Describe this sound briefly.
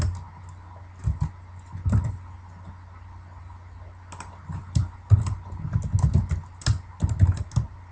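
Computer keyboard typing.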